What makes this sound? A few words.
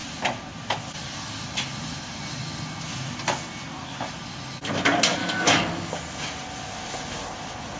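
mop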